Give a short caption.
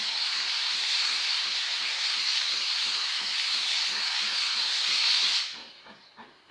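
Steam locomotive, a light prairie tank engine, pulling away.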